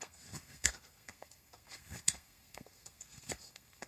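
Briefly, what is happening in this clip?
Knife slicing thin shavings off a wooden spoon blank along the grain, thinning the bowl.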